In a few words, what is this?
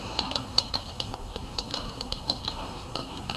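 feeler gauge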